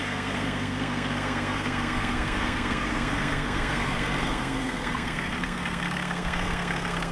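Massey Ferguson 1240 compact tractor's diesel engine running steadily as the tractor drives across grass; the engine note drops slightly about four and a half seconds in.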